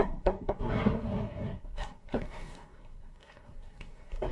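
Handling noises: rustling of the crocheted bag and yarn, with irregular light knocks and clicks as the bag handles are moved into place for sewing.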